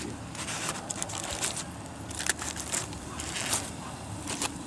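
Foil-wrapped fish sizzling on a grill grate over a fire, with irregular sharp crackles and pops.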